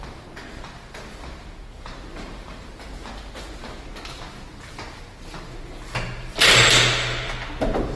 Ascolto il tuo cuore, città. I listen to your heart, city. Several chapters **SCROLL DOWN FOR ALL RECORDINGS** - “Outdoor market on Friday in the square at the time of covid19” Soundwalk
“Outdoor market on Friday in the square at the time of covid19” Soundwalk
Chapter CXXIII of Ascolto il tuo cuore, città. I listen to your heart, city.
Friday, August 7th, 2020. Walking in the outdoor market at Piazza Madama Cristina, district of San Salvario, Turin four months and twenty-seven days after the first soundwalk (March 10th) during the night of closure by the law of all the public places due to the epidemic of COVID19.
Start at 8:49 a.m., end at h. 9:04 a.m. duration of recording 15:15”
The entire path is associated with a synchronized GPS track recorded in the (kml, gpx, kmz) files downloadable here:
Piemonte, Italia, 7 August 2020, 08:49